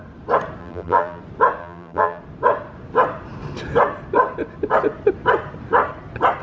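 Siberian husky puppy barking over and over, about two short barks a second, a little quicker in the second half: wary alarm barking at a plastic bag it doesn't trust.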